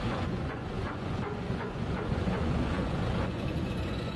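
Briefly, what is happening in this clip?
Toyota Hilux 3.0 D-4D four-cylinder turbodiesel running under test on a chassis dynamometer, its tyres spinning the steel rollers. The engine and roller noise stay loud and steady, with whining tones that change several times through the run.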